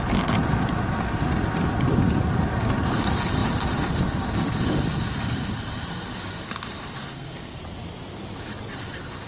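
Bicycle rolling over wet pavement, picked up by a handlebar-mounted action camera: steady road and tyre noise with a few sharp knocks. The noise dies down over the second half as the bike slows to a stop, leaving quieter passing car traffic.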